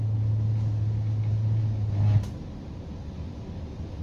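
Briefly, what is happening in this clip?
Regional passenger train running, a steady low rumble of the carriage in motion.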